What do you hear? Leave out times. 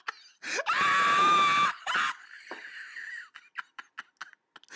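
Rapid bursts of laughter.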